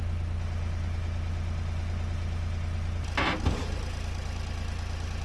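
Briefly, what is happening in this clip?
Backhoe engine idling steadily.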